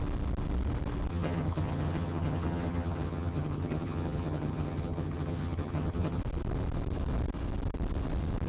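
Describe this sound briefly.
Yamaha Fazer 250's single-cylinder engine running steadily at high revs near its top speed, about 130–145 km/h, with heavy wind rush over the microphone.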